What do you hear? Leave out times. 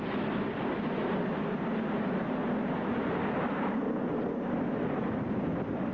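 Loud jet roar of Concorde's four Rolls-Royce/Snecma Olympus 593 turbojets as it passes low on landing approach with gear down.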